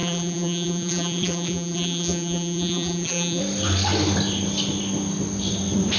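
Steady chirring of crickets over a low steady hum, with a few light clicks and knocks of kitchen utensils and a brief splash-like rustle about four seconds in.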